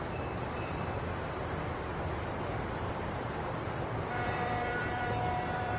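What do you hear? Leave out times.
Loud, steady, deep noise like a running vehicle.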